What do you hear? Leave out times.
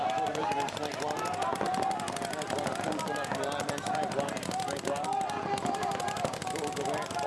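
Many paintball markers firing rapid streams of shots at once, making a continuous fast rattle, with voices shouting over it.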